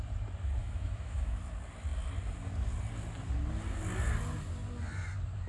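A crow cawing a couple of times in the second half, over a steady low rumble.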